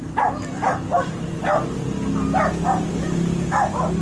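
A dog barking in a string of short, sharp barks, about ten of them over a few seconds.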